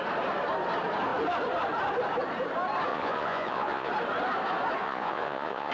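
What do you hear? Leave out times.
Studio audience laughing: one long, steady laugh from many people together.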